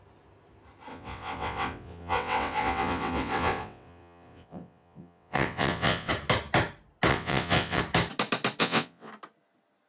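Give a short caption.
Hand saw cutting wood.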